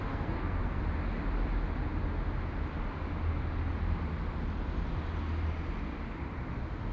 Schwanthalerstraße, 慕尼黑德國 - walking in the Street
Walking on the streets at night, Traffic Sound, Voice from traffic lights
Munich, Germany, May 2014